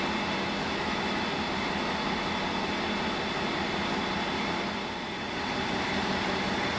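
ÖBB class 2143 diesel locomotive idling: a steady engine rumble with a constant high whine over it.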